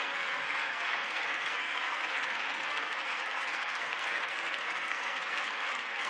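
Many parliamentary deputies applauding, a steady, dense clapping that neither builds nor fades.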